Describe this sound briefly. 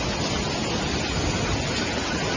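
Hailstorm: hail and rain coming down hard in a steady, dense hiss on the paving and parked cars.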